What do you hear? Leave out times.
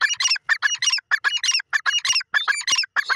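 Grey francolin (teetar) giving its loud, repeated call.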